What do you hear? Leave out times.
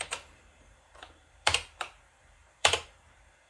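Keys pressed one at a time on a BBC Micro keyboard: about eight separate, unevenly spaced key clicks.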